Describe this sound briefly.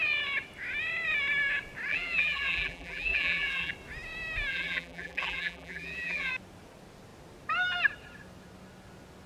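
Predator call playing high, wavering animal distress cries for coyote calling.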